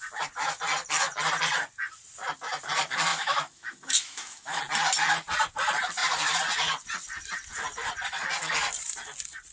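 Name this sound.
goose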